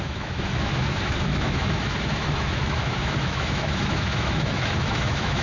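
Heavy rain drumming on the roof and windshield of a moving 4x4, heard from inside the cabin, over a steady low rumble of the vehicle on a rough dirt road.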